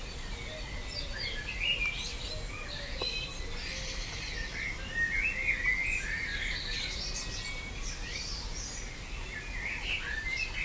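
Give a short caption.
Dawn chorus: many songbirds singing at once, a dense, unbroken weave of overlapping chirps, trills and whistles, over a faint steady low rumble.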